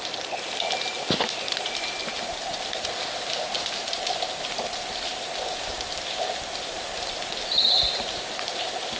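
Snowmelt dripping from snow-laden tree branches: many small drops falling at random over a faint steady rush. A short high chirp about seven and a half seconds in.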